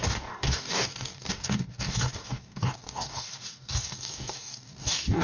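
A kraft paper mailer envelope being torn open and its packaging handled: irregular crinkling and rustling with short sharp crackles.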